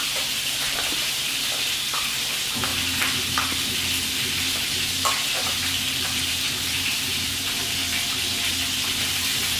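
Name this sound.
dog eating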